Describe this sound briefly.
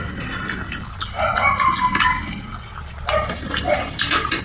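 Close-up eating sounds: wet chewing and lip smacking, with soft squelches and sharp little clicks as rice and curry are mixed and picked up by hand, over a steady low hum.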